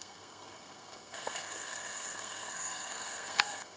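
A camcorder's zoom motor whines steadily at a high pitch for about two and a half seconds, starting just over a second in. A sharp click comes shortly before it stops.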